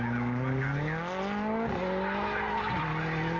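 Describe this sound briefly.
M-Sport Ford Fiesta rally car's turbocharged 1.6-litre four-cylinder engine accelerating hard.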